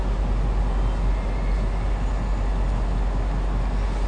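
Steady running noise of a stationary X61 (Pågatåg) electric commuter train at the platform, with a heavy low rumble and no clear rhythm or change.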